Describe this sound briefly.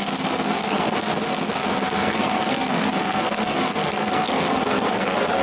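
Steady hum and hiss of a dining room, with faint clicks of a porcelain spoon against a small ceramic bowl.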